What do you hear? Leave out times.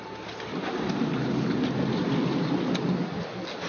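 Wind rumbling on the microphone over a steady boat engine hum.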